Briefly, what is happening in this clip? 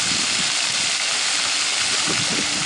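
Pond fountain jet splashing back down onto the water: a steady rush of falling water.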